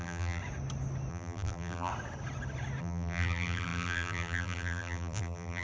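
Birds chirping and warbling in two bouts, starting about three seconds in and again near the end, over a steady low hum, with a few faint clicks.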